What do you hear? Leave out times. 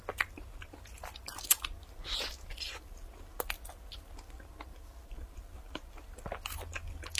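Close-miked chewing of a flaky pastry bun with a creamy filling: soft crunches and wet mouth clicks throughout.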